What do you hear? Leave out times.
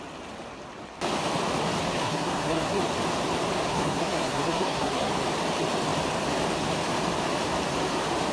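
Stream water rushing.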